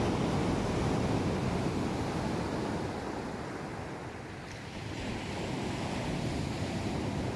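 Sea surf washing on the shore, a steady rush that swells, eases off about halfway through and builds again, with some wind buffeting the microphone.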